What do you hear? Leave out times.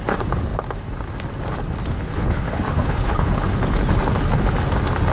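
Crackling, gritty rumble of a vehicle rolling slowly over a gravel road.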